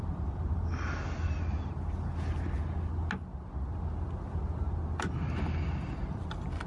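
Handling noise as a new diesel fuel filter and its clamp are fitted up under a BMW: gloved hands scraping and rustling against the metal canister and clamp, with two sharp clicks a couple of seconds apart. A steady low hum runs underneath.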